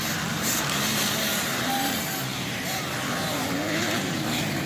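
Several motocross bikes racing along a dirt track, their engines revving, with several pitches rising and falling over one another as they pass close by.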